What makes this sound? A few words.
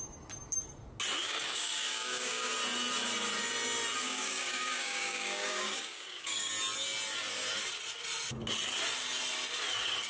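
angle grinder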